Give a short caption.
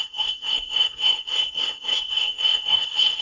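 Audio feedback on a conference-call line: a high-pitched tone that pulses.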